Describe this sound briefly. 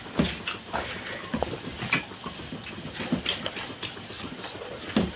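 Close-up eating sounds: a person chewing rice with wet lip smacks and small scattered clicks.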